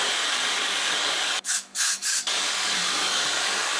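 Hair dryer, a Dyson Supersonic, blowing steadily on a freshly sprayed wig cap to dry the hold spray: an even rushing hiss with a faint high whine. Around the middle it breaks off for under a second, with three short hissing bursts.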